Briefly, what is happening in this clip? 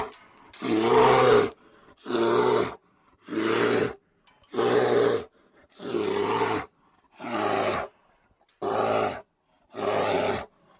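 A shaggy bear-like film creature roaring again and again.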